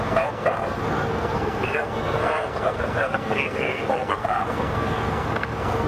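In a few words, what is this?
fire engine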